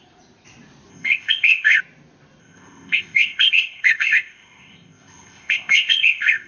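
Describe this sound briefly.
Red-whiskered bulbul singing.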